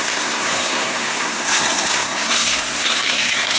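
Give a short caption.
Shark Rotator upright vacuum running over carpet with a steady motor hum while it sucks up small hard debris that clatters and ticks through the machine.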